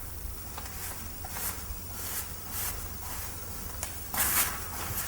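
Paintbrush dragging paint across a canvas: faint, repeated soft swishes, with a louder, longer stroke about four seconds in.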